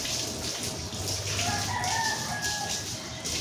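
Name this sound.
rooster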